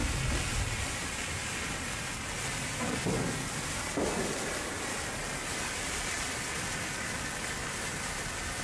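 Handheld F1 bengal flare burning with a steady hiss as it throws out sparks, with two brief sharper sounds about two and a half and three and a half seconds in.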